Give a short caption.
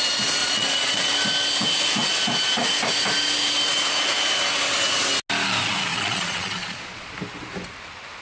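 Electric belt sander running on a wooden plank: a loud, steady motor whine over the rasp of the belt.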